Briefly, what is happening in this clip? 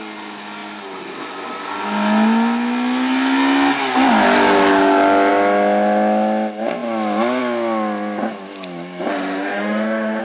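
Peugeot 205 Rally's four-cylinder engine revved hard through the gears during a slalom run.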